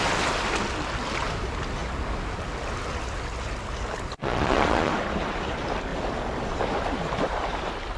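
Small sea waves washing and splashing over shoreline rocks, swelling and easing in a steady wash, with a brief cut-out about halfway through.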